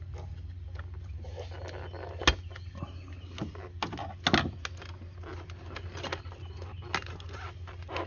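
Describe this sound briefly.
Scattered clicks, taps and rattles of hands and a small tool working plastic wiring-harness connectors and loom in a car's engine bay.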